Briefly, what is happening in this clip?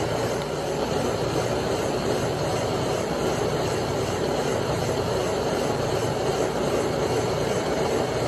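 Milling machine spindle running steadily, turning a Wohlhaupter UPA3 boring and facing head as it takes a light boring cut, about 9 thousandths per side, through a lathe drive plate's bore.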